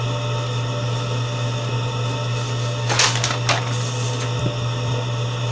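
Steady electrical mains hum, with a brief scrape and clatter a little over three seconds in and a smaller one just after, as a hand handles the plastic alarm box on the table.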